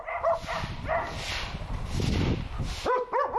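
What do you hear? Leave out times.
A crowd of dogs barking together.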